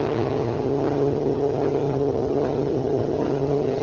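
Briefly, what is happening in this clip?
A MotoGP racing motorcycle's engine running steadily in the pit garage.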